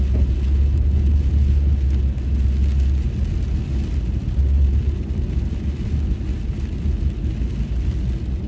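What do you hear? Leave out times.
Steady in-cabin road noise of a car driving on a wet freeway in rain: a deep rumble that swells and eases, with a hiss of tyres on wet pavement and rain on the car.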